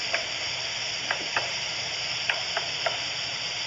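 Steady hiss with about six light clicks and taps scattered through it, from cutlery and plates at a dining table.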